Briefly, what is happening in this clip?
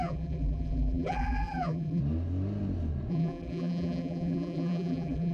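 Renault Clio RS Cup race car's engine heard from inside the stripped cockpit, revving up and down as the driver works through the gears. Three loud high-pitched squeals cut in.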